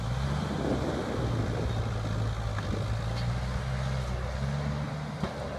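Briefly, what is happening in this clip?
Diesel engine of a tracked crawler loader running and working under load, its pitch rising and falling as it pushes into a tree stump. Several sharp cracks and knocks sound over it.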